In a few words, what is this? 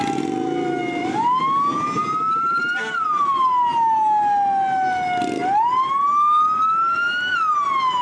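siren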